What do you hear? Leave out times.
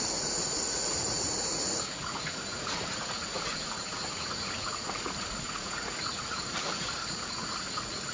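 Steady high-pitched chorus of insects.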